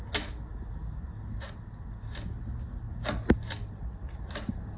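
Scattered light clicks and taps of metal parts being handled at the presser foot bar of a Juki industrial sewing machine, about seven in all, the sharpest about three and a half seconds in, over a steady low hum.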